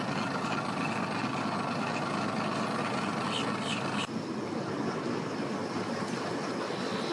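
An engine running steadily, with a sudden drop in level about three and a half seconds in, after which it continues a little quieter.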